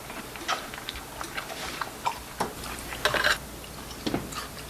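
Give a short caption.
Eating sounds: soft chewing, with irregular clicks and taps of chopsticks against bowls and plates.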